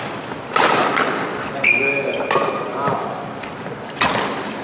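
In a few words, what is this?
badminton racket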